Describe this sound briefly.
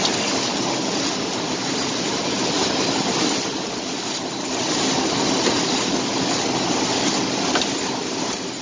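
Automatic flow-wrap packing machine for disposable cutlery sets running: a steady mechanical clatter and whir with a few sharp clicks.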